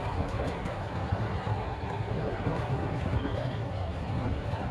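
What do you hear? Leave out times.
Busy indoor volleyball tournament ambience in a large hall: many voices in the background, volleyballs being struck and bouncing on the courts, and several short, high, steady whistle blasts.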